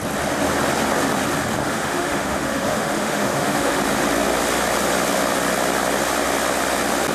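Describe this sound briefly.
Socata Rallye 110 ST light aircraft's four-cylinder Lycoming engine and propeller running at low power while the plane sits and taxis.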